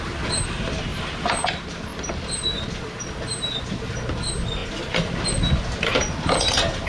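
Scissors cutting through a thin clear plastic bottle: sharp snips and crackles of the plastic, a pair about a second in and a quicker cluster in the second half.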